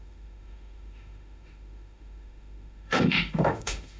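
Near-quiet room tone for about three seconds, then a snooker cue striking the cue ball and sharp clicks of snooker balls hitting each other on a small 6x3 table, a last sharp click near the end.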